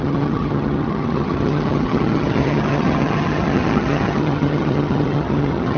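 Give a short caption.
Steady engine and road noise of a car driving at speed, heard from inside the cabin.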